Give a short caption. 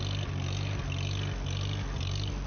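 1942 Farmall H tractor's four-cylinder gasoline engine running steadily as the tractor drives along.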